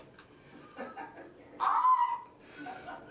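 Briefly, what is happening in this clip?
Women's voices as they bite into and chew scotch bonnet peppers.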